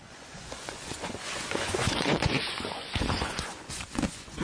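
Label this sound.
tent zipper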